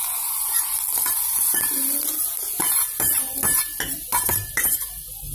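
Garlic fried in hot oil tipped from a steel bowl into cooked dal, with a brief sizzle at first, then a spoon scraping and tapping against the steel bowl and pot about a dozen times.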